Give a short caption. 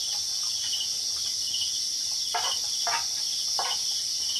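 Insects trilling steadily with a high, fast-pulsing chorus, with scattered small clicks and knocks on top.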